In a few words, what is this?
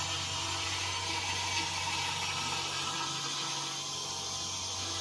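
CNC router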